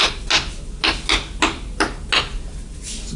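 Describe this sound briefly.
Chalk tapping and knocking on a chalkboard as a diagram is drawn.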